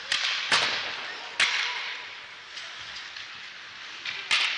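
Ice hockey sticks and puck making about four sharp cracks, each ringing out in the rink's echo, over a steady hiss of skates on the ice.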